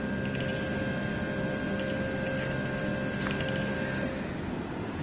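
Stepper motors of a CNC router whining steadily as the Z axis jogs the spindle down, with the whine ending about four seconds in.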